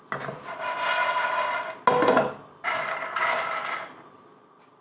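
A pan rubbing and scraping on the gas stove's grate in three strokes, each with a steady squeaky tone; the first stroke lasts nearly two seconds.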